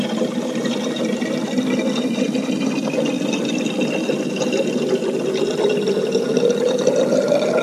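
Gasoline pouring through a Husqvarna combi can's no-spill spout into a chainsaw's fuel tank, filling steadily with the pitch creeping up as the tank fills. About 7.5 seconds in it cuts off suddenly: the spout shuts itself off as the fuel reaches the nozzle.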